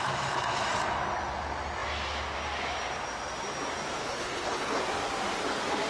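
Mirage volcano show erupting: a loud rushing roar of its fire jets and fountains with a low rumble. It eases off after about a second and surges back louder and hissier near the end.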